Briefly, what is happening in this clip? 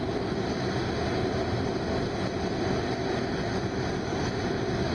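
Steady running noise of a Hokuriku Shinkansen E7/W7-series train at speed, heard inside the passenger car through a tunnel: an even, unbroken noise of wheels and air with no separate events.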